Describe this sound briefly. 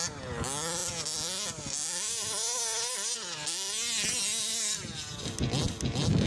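Small two-stroke petrol engine of an HPI Baja large-scale RC buggy, revving up and down again and again as it is driven.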